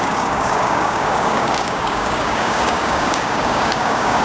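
Steady road traffic noise from cars passing on a multi-lane city road, with a few faint clicks.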